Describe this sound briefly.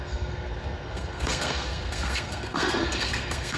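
Tennis ball struck back and forth with rackets on an indoor court.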